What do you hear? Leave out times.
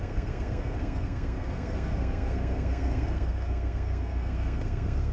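1939 Piper J-3 Cub's engine and propeller running steadily, a low drone heard from inside the small fabric-covered cabin.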